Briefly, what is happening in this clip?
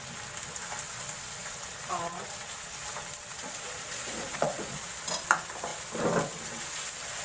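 Mutton pieces and ginger-garlic paste sizzling in hot oil in a non-stick pan, a steady frying hiss, while a wooden spoon stirs them, knocking and scraping against the pan now and then.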